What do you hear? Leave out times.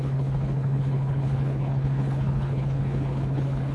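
Robinson R44 Raven II helicopter's rotors and six-cylinder Lycoming engine running steadily while hover-taxiing, heard from inside the cabin: a constant deep hum with a steady rotor beat and no change in pitch.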